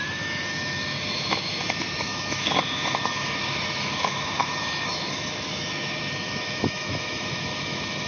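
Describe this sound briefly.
Pumpkin VC01 rechargeable handheld vacuum cleaner switched on, its motor whine rising quickly to a steady high pitch and running on with scattered clicks.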